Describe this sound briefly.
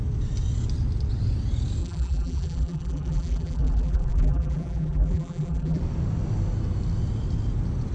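Steady low outdoor rumble.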